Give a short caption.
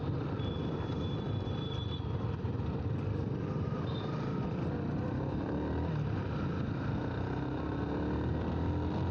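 Motorcycle under way: the engine runs with its pitch rising and falling as the throttle opens and closes, under a steady rush of wind and road noise on the bike-mounted microphone.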